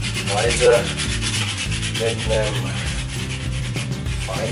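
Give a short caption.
Sandpaper rubbed back and forth by hand on a cork fishing-rod grip in repeated rasping strokes, smoothing down a freshly glued cork repair.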